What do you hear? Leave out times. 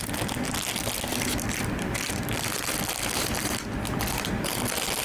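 Plastic and foil test-kit packaging crinkling and crackling as a sealed packet is torn open and its wrapped test cassette pulled out, in an irregular run of sharp crackles.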